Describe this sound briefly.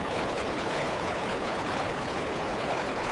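Steady rushing wind and road noise from a car driving at highway speed, with wind buffeting the microphone.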